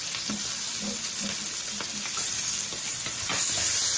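Garlic and spring onion sizzling in melted butter in a stainless steel wok, a steady hiss. About three and a half seconds in, a spatula starts stirring and scraping the wok, adding sharp clicks over the sizzle.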